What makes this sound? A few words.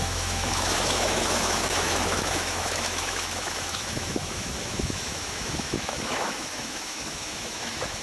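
waves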